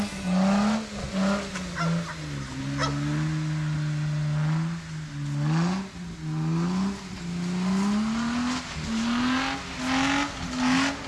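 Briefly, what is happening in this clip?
Jeep Wrangler's engine revving up and down in repeated bursts.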